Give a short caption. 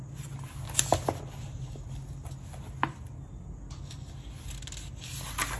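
Paper pages of a spiral-bound sketchbook being handled and turned, with rustling and scraping and a few sharp clicks at irregular moments, over a steady low hum.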